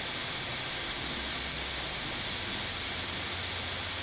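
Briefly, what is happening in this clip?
Steady roar of a Boeing 747-8's jet engines and rushing airflow while climbing out just after takeoff, heard as an even hiss.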